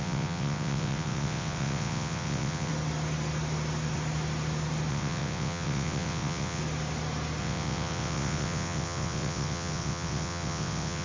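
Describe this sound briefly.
Thermal spray booth equipment running with a steady low hum, heard through the booth window.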